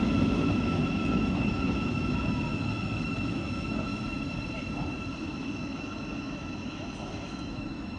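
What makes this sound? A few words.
train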